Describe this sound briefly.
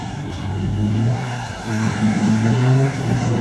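Classic Mini engines revving up and down repeatedly as the cars are driven around a display course.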